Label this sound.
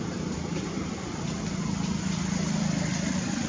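vehicle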